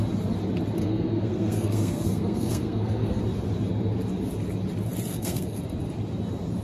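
Supermarket aisle background: a steady low hum and rumble, without clear knocks or clatter.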